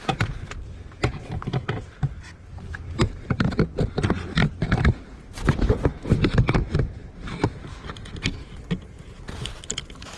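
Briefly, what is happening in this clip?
Irregular crunching, snapping and knocking of someone moving through snowy brush on foot, mixed with camera handling bumps.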